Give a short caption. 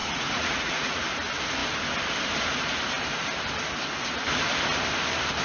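Steady rain, an even hiss without distinct drops.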